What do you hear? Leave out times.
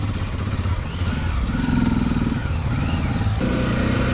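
Off-road motorcycle engine running under way, its revs rising and falling.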